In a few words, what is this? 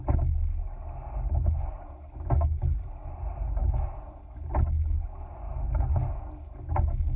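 rowing shell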